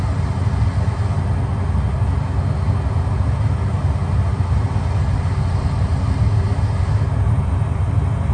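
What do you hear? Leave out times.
Steady low machine hum from running bench equipment, even and unchanging throughout.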